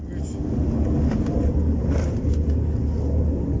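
Small fishing boat's outboard motor running with a steady low rumble, faint voices in the background.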